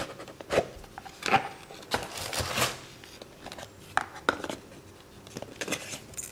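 Paperboard gift box and a folded paper card being handled: a soft scraping slide at the start, then scattered light taps, clicks and paper rustles.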